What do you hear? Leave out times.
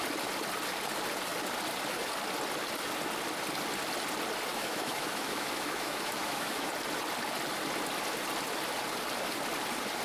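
Creek water running and trickling over rocks in a small cascade, a steady, even rushing and burbling.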